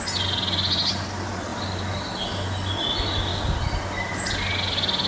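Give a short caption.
Eurasian nuthatch trilling.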